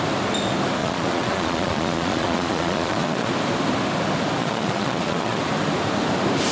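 Steady, even hiss of background room noise with a faint low hum, and one brief high squeak about half a second in.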